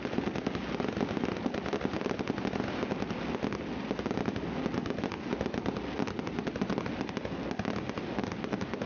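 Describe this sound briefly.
Fireworks display going off in a dense, continuous barrage of bangs and crackling, with no let-up.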